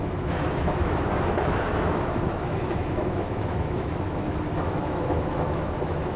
This recording is the first of two, one made when I went to the train station. This aisle is mostly very very busy, but now very very empty...